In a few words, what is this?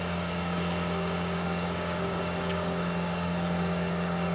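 engine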